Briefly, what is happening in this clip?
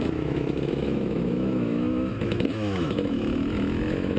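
Dirt bike engine revving up and down again and again as the bike accelerates, eases off and accelerates along a dirt trail, heard from the rider's helmet.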